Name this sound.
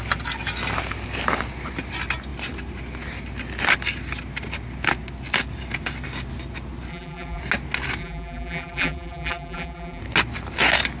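scraping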